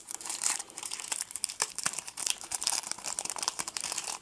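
Foil wrapper of a Panini Adrenalyn XL trading-card pack being torn open and crinkled in the hands: an irregular run of crackles and rustles.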